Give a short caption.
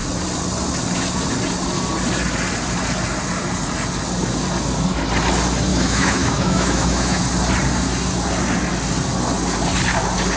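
Waterjet Italia DX 510-5X CNC waterjet cutting sheet stock: the high-pressure water jet hisses steadily as the head moves, over a steady low hum.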